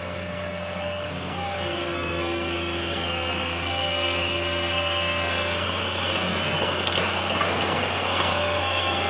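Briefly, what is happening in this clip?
Komatsu tracked excavator's diesel engine running steadily as the machine crawls down off a lowboy trailer. Higher tones shift over the engine drone.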